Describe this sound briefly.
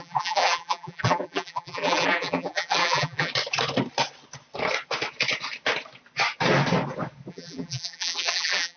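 Trading-card box packaging and foil card-pack wrappers being handled and torn open by hand: irregular crinkling and ripping.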